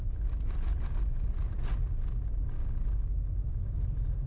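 Cabin road noise of a vehicle driving on an unsealed dirt road: a loud, steady low rumble from the tyres and body shaking on the rough surface, with scattered short knocks and rattles, mostly in the first half.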